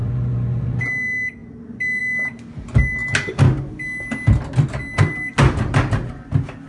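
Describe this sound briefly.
Microwave oven in use: knocks and clicks of its door and keypad, a short keypad beep.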